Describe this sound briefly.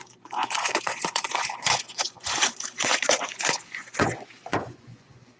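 Clear plastic shrink wrap being torn and crinkled off a trading-card box by hand.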